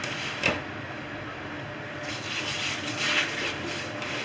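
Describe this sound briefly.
Hands rubbing salt over a raw lamb shoulder: faint rubbing and handling noises.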